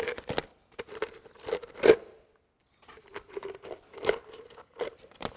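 Small steel bolts and spring washers being handled, clinking and rattling together in a run of irregular light metallic clicks, a few of them ringing briefly.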